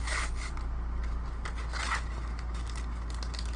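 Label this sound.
foil wrapper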